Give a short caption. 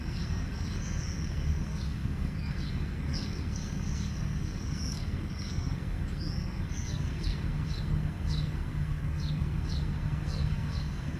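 Small birds chirping rapidly and repeatedly, in short high arched notes, over a low steady city rumble.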